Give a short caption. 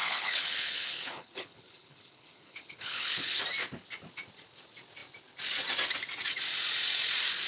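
Steam-cleaning extractor's vacuum hose and upholstery hand tool working a small fabric chair: a high-pitched whistling squeal from the suction that cuts in and out with each stroke.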